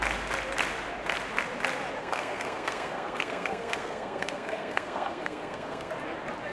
11 setembre 2021 drama in inde independencia visca la terra lliure els segadors
segadors, inde, visca, terra, els, 11, lliure, setembre, independencia, la, 2021